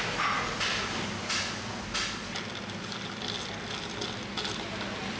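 Ice knocking and clinking in a tall glass as it is stirred with a straw, a series of short irregular knocks over a steady low hum.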